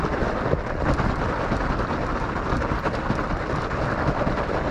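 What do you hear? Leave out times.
Studded fat-bike tires rolling and rattling down an icy, snowy trail.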